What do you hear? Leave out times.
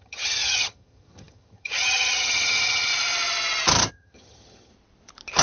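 Metabo SSD 18 LT 200 BL 18 V brushless cordless impact driver, set to its lowest setting, driving a long screw into a block of wood in three trigger pulls.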